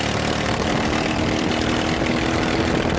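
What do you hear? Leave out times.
Engine of a small off-road vehicle running as it drives across a bumpy field.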